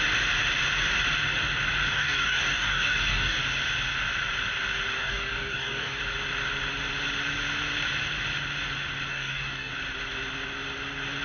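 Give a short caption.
Sport motorcycle engine running at road speed under heavy wind rush on the microphone.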